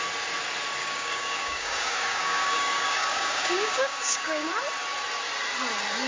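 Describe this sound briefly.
Hair dryer running steadily: an even rush of air with a constant high motor whine.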